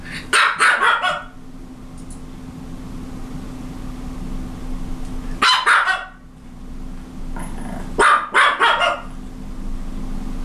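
Japanese Chin, a small toy dog, barking in three bursts of several quick, high-pitched barks each: about half a second in, around five and a half seconds in, and again around seven and a half to eight and a half seconds in. A steady low hum runs underneath between the bursts.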